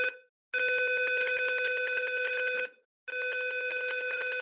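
Arduino piezo buzzer in the Tinkercad circuit simulator sounding a steady 500 Hz beep. One beep ends just after the start, a long beep lasts about two seconds, and another lasts about a second and a half. It is the LPG gas-leak alarm going off as the simulated gas reading climbs past its 200 threshold.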